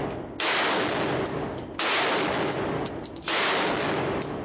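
Barrett M82A1 .50 BMG semi-automatic rifle fired three times about a second and a half apart, with a fourth shot right at the end. Each shot echoes long in the indoor range. Spent brass casings ring as they hit the floor between shots.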